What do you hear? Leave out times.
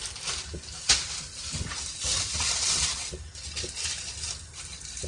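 Clear plastic bag crinkling and rustling as cheese slices are pulled out of it, with scattered small clicks.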